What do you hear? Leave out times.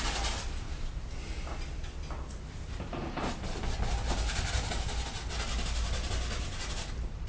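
A paintbrush scrubbing oil paint onto a stretched canvas in quick, short back-and-forth strokes, in runs with short pauses between them, over a low steady hum.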